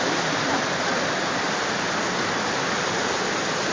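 Fast-flowing mountain river rushing over rocks in white-water rapids, a steady, unbroken roar of water.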